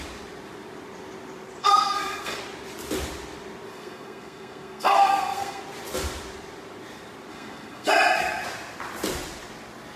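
A karate practitioner's short, sharp kiai shouts with his kicks, three times about three seconds apart, each followed about a second later by a softer thump.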